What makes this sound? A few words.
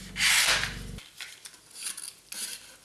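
candy wrapper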